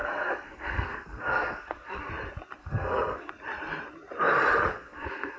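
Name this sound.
breathing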